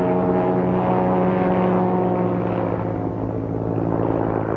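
Propeller-driven piston aircraft engine droning steadily in flight, its upper tones fading somewhat in the last couple of seconds.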